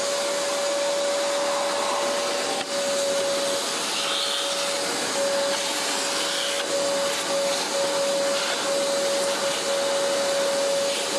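Shop vac running steadily: a rush of air with a steady high motor whine, its nozzle sucking loose coffee grounds off a grinder's burr assembly.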